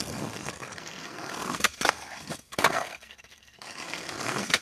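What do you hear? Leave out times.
Skateboard wheels rolling over pavement, with repeated sharp clacks of the board's tail popping and landing.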